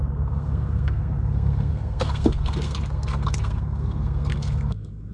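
Water trickling around a small wooden boat, with light knocks and clicks over a steady low rumble; the rumble drops away abruptly about five seconds in.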